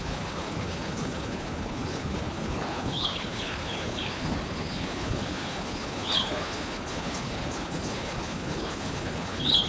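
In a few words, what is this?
bird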